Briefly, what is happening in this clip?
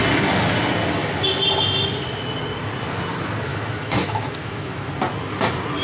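Gas stove burner being lit with a handheld lighter.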